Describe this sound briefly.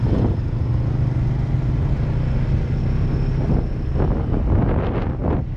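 ATV engine running steadily at trail-riding speed, its pitch dipping and rising now and then.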